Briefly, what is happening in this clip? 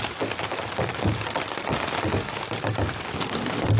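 Rain falling on the tarp overhead: a dense patter with many sharp individual drop ticks.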